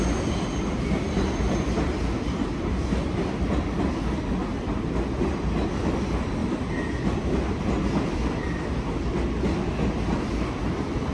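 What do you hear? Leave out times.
Bombardier R62A subway train running on the rails.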